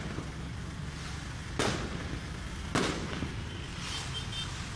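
Three loud, sharp bangs of celebratory firing: one right at the start, one just under two seconds in and one about three seconds in, over a steady low crowd-and-street rumble.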